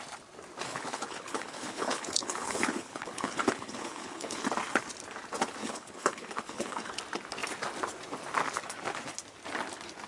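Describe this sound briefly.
Continuous irregular rustling and crackling clicks of a handheld camera being carried and handled on the move, close on its built-in microphone.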